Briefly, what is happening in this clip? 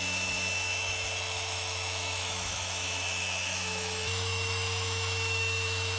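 Rupes Bigfoot compact polisher with a yellow foam pad running steadily while polishing a plastic tail-light lens: a steady motor hum with a hiss.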